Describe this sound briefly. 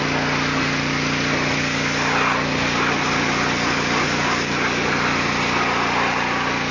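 Pressure washer running steadily: a constant hum from its motor and pump, with the hiss of the water jet hitting the car's bodywork.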